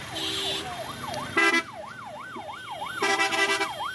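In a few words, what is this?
siren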